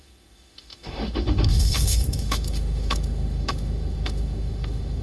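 Toyota D-4D diesel engine cold-started in freezing weather: a short crank about half a second in, catching quickly, then settling into a steady rumbling idle. Sharp ticks come about every half second over the idle.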